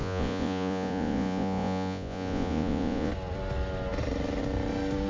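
TM Racing SMR 125 two-stroke single-cylinder engine pulling at full throttle: its pitch climbs for a couple of seconds, cuts briefly at a gear change nearly two and a half seconds in, then runs on at a steadier pitch with small shifts.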